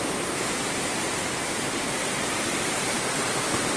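Ocean surf breaking and washing over shoreline rocks, a steady rush of churning water.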